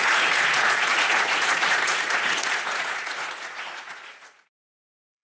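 Audience applauding, a dense patter of many hands clapping that slowly dies down and cuts off about four seconds in.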